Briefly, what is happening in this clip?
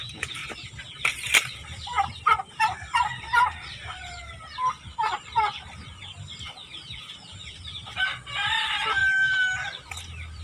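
Farm poultry calling: a run of short clucks and calls.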